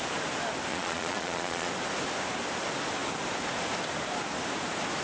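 Loud, steady rush of Sweets Falls, a large whitewater rapid on the Upper Gauley River, running at high water of about 4,700 cubic feet per second.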